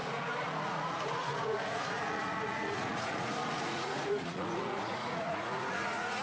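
Engines of several dirt-track stock cars running hard together, their overlapping pitches rising and falling as the drivers rev through the corner.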